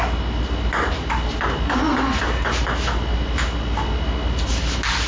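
Table tennis ball clicking sharply off paddles and the table during a rally, a quick irregular series of ticks. Around the middle there is a short run of closely spaced bounces as the ball settles near the floor and is picked up.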